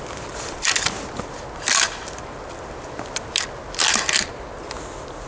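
A seated hunter shifting and handling a shotgun: several short rustling clicks and crackles, the loudest about two seconds in and a quick cluster near the end.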